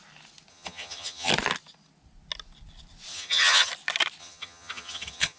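A small fixed-blade knife and its hard plastic sheath being handled, with a few short scraping rustles. About five seconds in comes one sharp click as the knife snaps into the sheath.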